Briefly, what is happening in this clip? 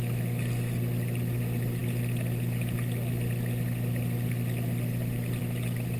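Steady low hum of a reef aquarium's water pumps.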